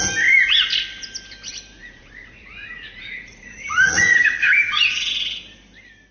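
Small birds chirping in two short bursts, one at the start and another from about four seconds in, each opening with a soft whoosh. A chime's tone rings out under the first burst.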